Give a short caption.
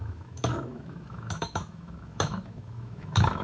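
Beyblade spinning tops battling in their stadium: scattered sharp clicks and knocks as they strike each other and the stadium wall.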